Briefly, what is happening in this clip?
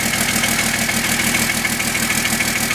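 Sisu Diesel 84CTA 8.4-litre six-cylinder turbo diesel of a generator set starting.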